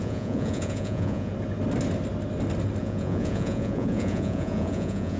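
Inside a moving city bus: the engine and drivetrain run with a steady low rumble, with many small clicks and rattles from the cabin fittings and a thin steady whine.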